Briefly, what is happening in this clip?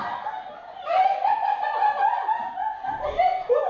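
Audience laughing, several voices overlapping.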